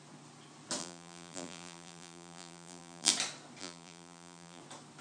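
Sharp plastic clicks and knocks of a Square D QO plug-on circuit breaker being unseated from the panel's bus bar and handled: about five separate clacks, the loudest about three seconds in.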